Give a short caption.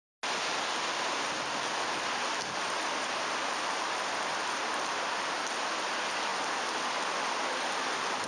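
Steady rain hiss, an even noise without any tone.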